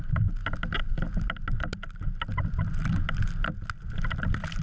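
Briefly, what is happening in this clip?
Drift trike running over snow: a constant low rumble with frequent rattling knocks from bumps and a steady high hum throughout, with wind on the microphone.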